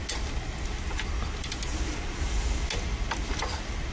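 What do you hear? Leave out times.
Ratchet head of a click-type torque wrench clicking as the intake manifold bolts are run down: a handful of sharp single clicks at uneven intervals over a low steady hum.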